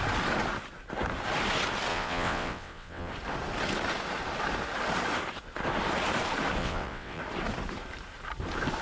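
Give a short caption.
Skis hissing and scraping over snow, with wind rushing over the microphone.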